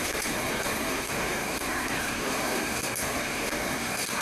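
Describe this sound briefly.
Lock picks working inside a cross-key (cruciform) padlock: small, irregular metallic clicks and ticks as the pick moves over the pins.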